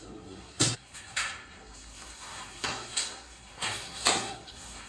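PVC ceiling panel being slid and knocked into place on its frame: about six sharp plastic clacks and knocks at irregular spacing, the loudest about a second in and again near the end.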